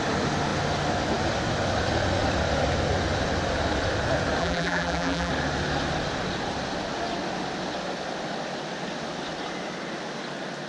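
Small river tour boat's engine running as it passes and pulls away, its low hum fading out over the last few seconds, over a steady wash of water from its wake.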